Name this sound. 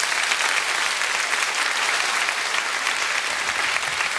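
audience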